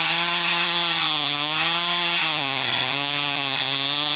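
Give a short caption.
Gasoline chainsaw cutting into the base of a birch trunk, the engine steady under load.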